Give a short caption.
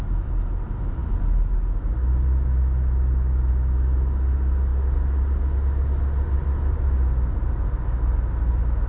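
Road noise inside a moving car: tyres on asphalt and the engine make a steady low rumble, with a faint constant whine.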